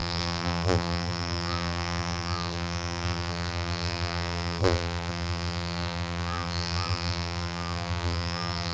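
Akechi 10-type diesel railcar's engine running with a steady low hum as the car creeps forward, with birds chirping high above it. A sharp knock sounds about 0.5 s in and a louder one about 4.5 s in.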